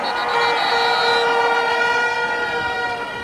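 A man's voice over a rally's loudspeakers trailing off into echo at the end of a phrase, leaving several steady ringing tones from the sound system that slowly fade away.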